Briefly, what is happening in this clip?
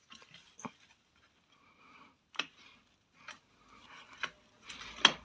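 Scattered light clicks, knocks and rubbing of metal parts being handled as the Suzuki RG250 Gamma's swing arm is shifted to line its pivot up with the frame.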